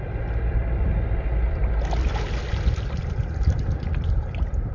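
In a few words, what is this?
water splash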